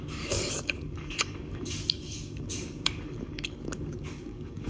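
Crunching bites and chewing of blue Takis rolled tortilla chips: a string of sharp, crisp crunches scattered through the chewing.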